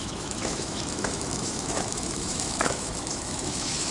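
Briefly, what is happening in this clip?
Poplar seed fluff and dry grass burning along the ground: a steady hiss with a few scattered sharp crackles.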